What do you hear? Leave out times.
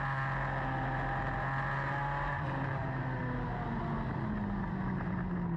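Dirt-track race car's V8 engine at racing speed, heard from inside the cockpit.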